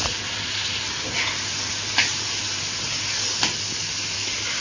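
Onion-tomato masala with a little water sizzling steadily on a flat tawa griddle, with a metal spatula scraping through it four times as it is stirred.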